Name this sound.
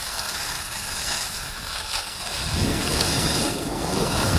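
wind and snow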